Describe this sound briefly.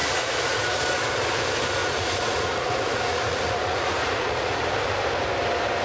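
Boeing 777 jet engines at take-off power as the airliner rolls down the runway: a steady, loud roar.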